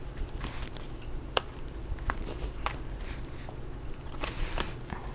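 Irregular light clicks and rustles of hands handling a cash-envelope binder and its envelopes, a few sharper snaps among them, over a low steady hum.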